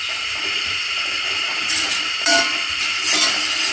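A steel ladle stirring vermicelli in coconut milk in a stainless steel saucepan, over a steady low hiss. The ladle clinks sharply against the pan once about two and a half seconds in, and more lightly about a second later.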